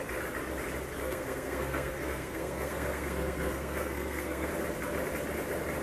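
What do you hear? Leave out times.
Shelby GT500's rebuilt V8 idling steadily, a low, even hum with no revving.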